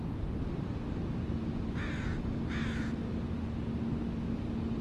Ballard Locks - Ballard Locks #1
The Hiram M. Chittenden Locks, popularly known as the Ballard Locks, raise and lower boats traveling between freshwater Lake Washington and saltwater Puget Sound, a difference of 20 to 22 feet (depending on tides). A couple hundred yards downstream is a scenic overlook, almost directly beneath the Burlington Northern trestle bridge shown on the cover. From that spot we hear a portrait of commerce in 3-dimensions: by land, by air and by sea.
Major elements:
* The distant roar of the lock spillway and fish ladder
* Alarm bells signifying the opening of a lock
* Boats queuing up to use the lock
* Two freight trains passing overhead (one long, one short)
* A guided tour boat coming through the lock
* Planes and trucks
* Two walkers
* Seagulls and crows